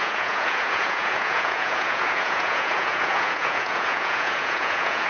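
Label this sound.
applause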